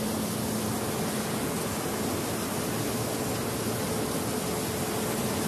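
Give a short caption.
John Deere 9500 combine with a 920 header running while harvesting soybeans: a loud, steady machine noise with a constant low hum that does not change.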